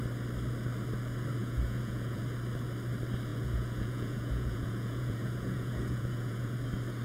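Steady low hum with faint hiss: room tone, with no distinct sound event.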